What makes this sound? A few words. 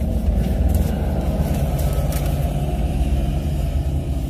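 vehicle engine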